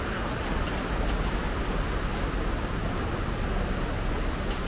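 Steady city street noise: a low rumble of road traffic, with a few faint clicks.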